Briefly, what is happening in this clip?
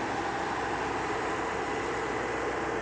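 Heavy drilling-rig machinery running steadily at a constant pitch, mixed with the rush of a torrent of water gushing from the borehole into an open channel.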